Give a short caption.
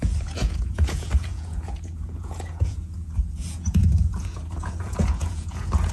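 Shiba Inu gnawing and pawing at an ice cube on a carpet: scattered clicks and knocks of ice against teeth and floor.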